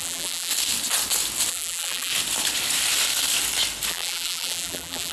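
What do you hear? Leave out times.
Plastic bubble wrap crinkling and rustling as a package is handled and pulled open by hand, with sharper crackles now and then.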